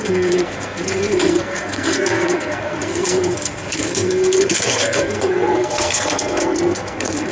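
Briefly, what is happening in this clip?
Homing pigeons cooing in a loft.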